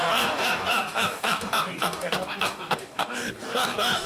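Audience laughing at a joke: several people chuckling and laughing together in quick, pulsing ha-ha bursts.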